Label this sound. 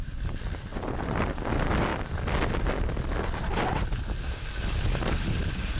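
skiing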